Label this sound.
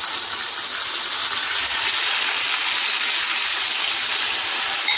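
frying chicken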